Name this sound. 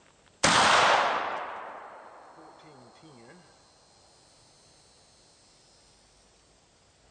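shotgun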